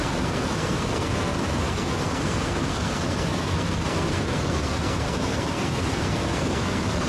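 Steady rush of a small mountain trout creek flowing over rocks, an even hiss that does not change.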